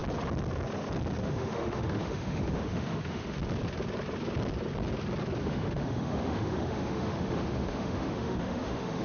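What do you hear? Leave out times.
Sikorsky CH-53 heavy-lift helicopter hovering low overhead: its turbines and rotor wash make a loud, steady rush.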